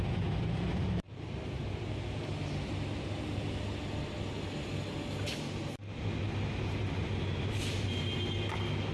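Steady low rumbling background noise, broken by two sudden short dropouts about two and nearly six seconds in, with a few light clicks near the end.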